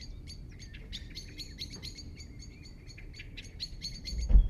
Birds from window in evening. ST350 mic. Stereo decode
United Kingdom, European Union, 25 April 2013